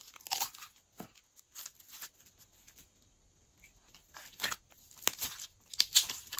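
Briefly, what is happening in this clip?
Plastic slime tubes being handled and squeezed in the hands, the plastic crackling and clicking in irregular bursts with quiet gaps between.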